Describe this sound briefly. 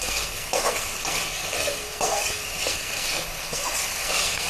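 A spatula stirring and scraping spiced potato pieces around a kadai as they fry in oil.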